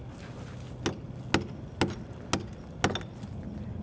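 Hammer striking a chisel against the solid concrete fill of a concrete block wall, five sharp metal-on-concrete blows about two a second starting about a second in, chipping out a hole through the block.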